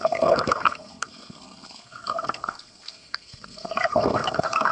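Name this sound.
water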